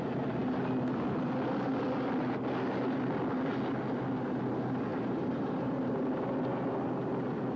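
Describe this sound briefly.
Military helicopters hovering close by: a steady, continuous rotor and engine noise with a constant low hum.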